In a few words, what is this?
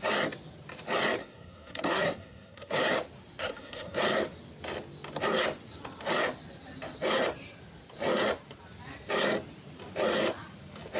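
file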